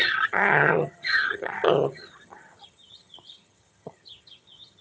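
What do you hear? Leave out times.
A loud commotion of animal squeals and shouting.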